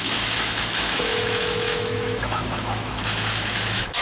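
Telephone call being placed, heard faintly: a short keypad beep just after the start, then a steady ringing tone a little over a second long, over a low hum.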